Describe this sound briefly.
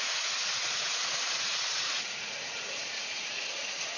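Beef rolls wrapped around enoki mushrooms sizzling in hot oil on a black griddle pan, a steady hissing sizzle.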